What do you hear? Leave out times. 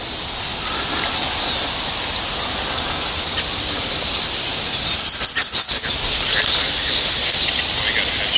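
Wild songbirds chirping in short, high calls.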